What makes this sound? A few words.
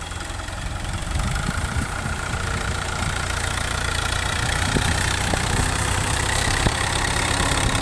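tractor engine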